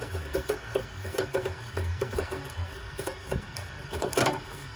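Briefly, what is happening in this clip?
Irregular light clicks, taps and rattles of hand work on engine parts: a gloved hand handling the PCV valve and its bolts.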